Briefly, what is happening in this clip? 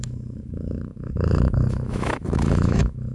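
Mother cat purring while nursing, the purr rising and falling with each breath.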